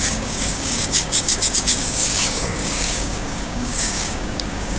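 Scratchy rubbing sounds close to the microphone, including a quick run of about six short strokes about one and a half seconds in, over a steady low hum.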